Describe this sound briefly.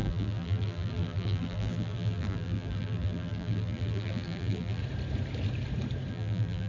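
A steady low rumble.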